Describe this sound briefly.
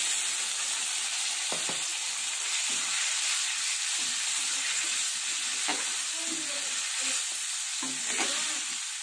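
Ginger-garlic-chilli-cumin paste sizzling loudly in hot oil in an iron kadai while a metal spatula stirs and scrapes the pan.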